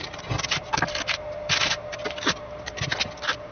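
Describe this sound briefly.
Blue painter's tape being handled and smoothed onto a 3D printer's aluminium bed: irregular crackles, scrapes and rubs, over a faint steady hum.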